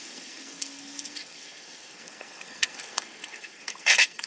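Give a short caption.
Hand tools clinking and knocking against the steel axle hub and braking unit as it is dismantled.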